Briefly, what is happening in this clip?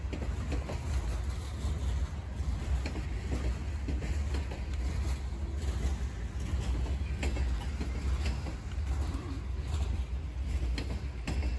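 CSX freight train's open-top hopper cars rolling past: a steady low rumble of steel wheels on rail, with frequent clicks and clanks from the wheels over rail joints and the cars' couplers and bodies.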